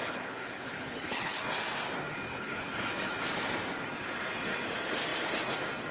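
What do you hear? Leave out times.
Double-stack intermodal container cars of a freight train rolling past: a loud, steady rumble of steel wheels on rail with irregular clickety-clack from the rail joints, and a thin steady whine running through it.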